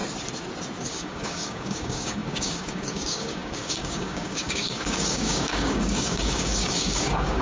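Sheets of printed copier paper rustling and sliding as a stack of test prints is leafed through by hand, with a low rumble coming in about halfway.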